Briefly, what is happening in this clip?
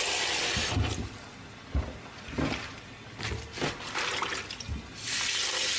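Tap water running in a steady stream into a plastic bowl of water in a stainless steel sink, filling it for a baking-soda soak of leafy greens.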